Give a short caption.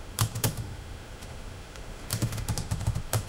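Computer keyboard being typed on: faint, irregular bursts of keystrokes with short pauses between them.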